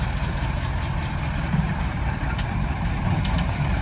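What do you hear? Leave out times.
Heavy diesel engines of a Hitachi ZX210 excavator and a Mercedes-Benz SK 2644 truck running steadily.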